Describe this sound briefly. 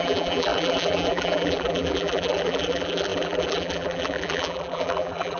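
Bicycle riding on a paved path, heard from a camera mounted on the bike: steady tyre and wind noise, with frequent rattling and clicking from the bike over the bumps.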